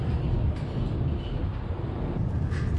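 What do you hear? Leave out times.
A steady low rumble with a few short, sharp clicks scattered through it.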